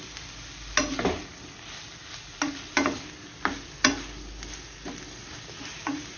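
Okra and celery sautéing in a frying pan with a steady sizzle, while a utensil stirring them knocks and scrapes against the pan about eight times.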